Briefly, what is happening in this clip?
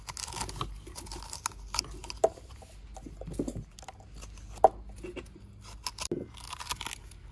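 A small knife cutting and scraping out the core of raw quinces: repeated crisp crunches and scrapes of hard fruit flesh.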